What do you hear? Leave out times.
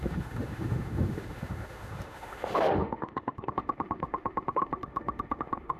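Creek water rushing past the camera with knocks from handling.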